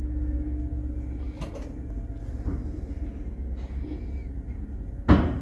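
A 1978 elevator car travelling down its shaft, with a steady low running rumble, a few light clicks, and one loud clunk about five seconds in.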